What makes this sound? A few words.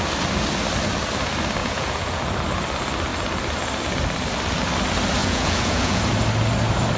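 ship engine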